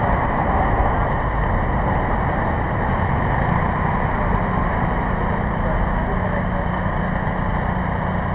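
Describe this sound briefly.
Steady engine drone, running at an even pace with no revving or change in pitch.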